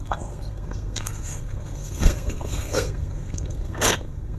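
A person eating fried chicken by hand close to the microphone: wet chewing and crunching. There are louder crunches a little past two seconds and about four seconds in.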